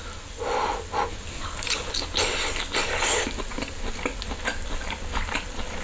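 A person chewing a mouthful of grilled pork, with many small wet mouth clicks, and a breathy hiss of air about one and a half to three seconds in.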